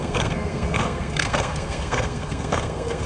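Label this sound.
horse hooves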